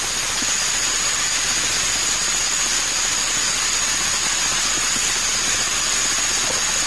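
Steady high-pitched insect chorus of forest crickets or cicadas, an unbroken drone over a soft hiss, with a couple of faint ticks.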